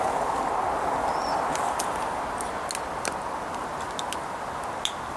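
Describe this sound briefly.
Steady outdoor rushing background with scattered sharp clicks, about seven in all.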